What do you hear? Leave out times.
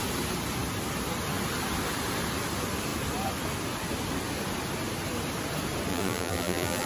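Steady rushing of the Niagara River's class 6 whitewater rapids: an even, continuous roar of churning water that holds its level throughout.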